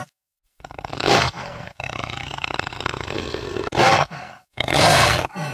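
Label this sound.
jaguar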